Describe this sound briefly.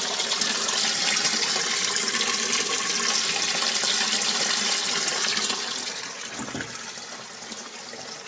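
Water pouring from a pipe and splashing into a tank of water in a small aquaponics system.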